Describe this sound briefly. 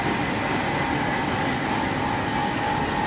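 Rubber hose production line running.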